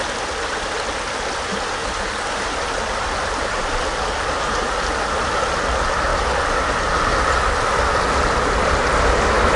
Mont-Saint-Guibert, Belgique - The river Orne
Recording of the river Orne, in a pastoral scenery.
in front of me, a nutria is swimming and after, eating on the bank. A train to Namur is passing by.
Mont-Saint-Guibert, Belgium, 10 April 2016, ~14:00